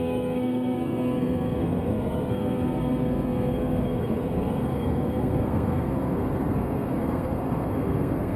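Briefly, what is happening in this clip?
Electric motor and propeller of a Zephyr FPV flying wing, heard from the camera on board.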